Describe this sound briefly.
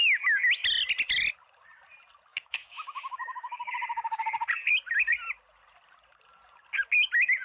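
White-rumped shama (murai batu) singing in quick, varied phrases of whistles, trills and harsh chattering notes, with short pauses between phrases.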